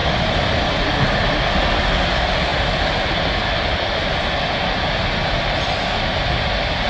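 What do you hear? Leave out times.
Jet engines of a twin-engine widebody airliner at takeoff thrust on the takeoff roll.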